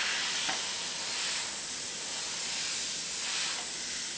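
Badger Renegade Krome airbrush spraying thinned Indian ink: a steady hiss of air that starts abruptly. The air pressure has been turned down so low that the ink stipples, which is way too low.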